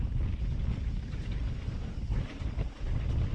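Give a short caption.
Wind buffeting the camera microphone on a mountain bike descending at about 30 km/h, with scattered clicks and rattles from the tyres and bike over a rocky dirt trail.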